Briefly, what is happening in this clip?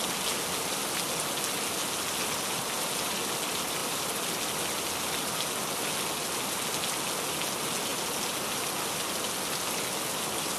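Steady rain falling on window glass, an even hiss of drops with a couple of slightly louder individual drops.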